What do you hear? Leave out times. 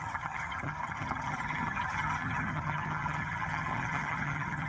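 Underwater sound through a dive camera's housing: a steady hiss and rumble.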